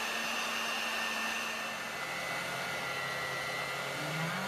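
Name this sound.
hand mixer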